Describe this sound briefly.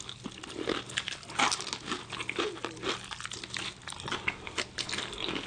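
Close-up crunching and chewing as two people bite into crispy fried chicken breading, with irregular crackly bites and wet chewing throughout.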